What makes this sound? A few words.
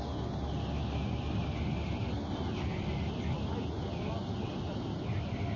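vehicle engine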